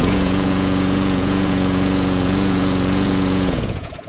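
Briggs & Stratton Quantum single-cylinder engine on a Lawn-Boy self-propelled push mower running at a steady speed, an engine the owner calls perfectly good. Near the end it shuts off and winds down to a stop.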